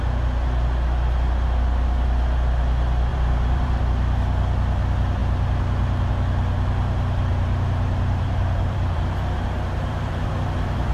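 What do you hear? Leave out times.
Heavy-truck diesel engine, a 2010 Western Star 4900's, idling steadily with a deep, even hum.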